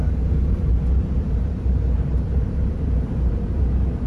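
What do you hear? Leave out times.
Freightliner semi-truck's diesel engine running, a steady low rumble heard from inside the cab.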